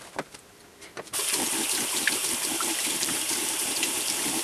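Bathroom tap turned on about a second in and running steadily into the sink basin, after a few faint knocks.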